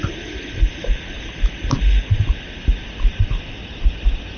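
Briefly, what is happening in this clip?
Heavy rain.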